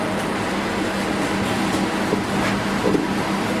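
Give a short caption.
Steady mechanical hum and hiss of room noise.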